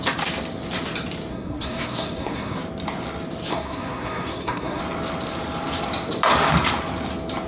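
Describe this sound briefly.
Scattered light clicks and taps of pet claws and paws on a hardwood floor.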